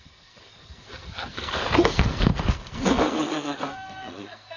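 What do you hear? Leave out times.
A person slipping and falling on a steep, loose dirt slope: feet scuffing and sliding.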